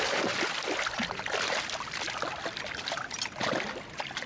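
A hooked Murray cod thrashing at the water's surface during the fight, making a series of splashes, the loudest at the start.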